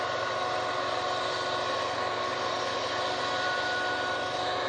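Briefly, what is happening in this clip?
Norfolk Southern diesel locomotives working hard up the Christiansburg Grade, giving a steady engine drone with a constant whine.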